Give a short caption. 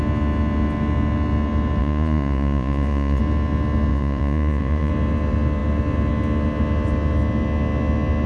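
Airbus A320 jet engines heard from inside the cabin during the climb after takeoff: a steady low rumble with several steady whining tones laid over it.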